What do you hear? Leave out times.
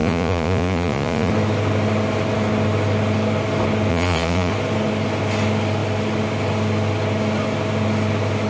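Sawmill's stationary engine running steadily: a loud, continuous hum with a faint regular pulse and no cutting strain.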